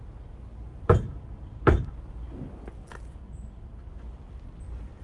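Two sharp knuckle knocks on a front door, a little under a second apart, followed by a much fainter click.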